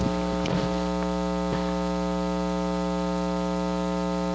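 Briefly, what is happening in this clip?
Steady, faint electrical mains hum with a stack of even overtones.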